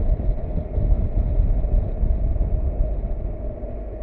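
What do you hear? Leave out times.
Triumph Tiger 1200 XRT's three-cylinder engine running at a steady road speed, with low wind rumble on the microphone from riding.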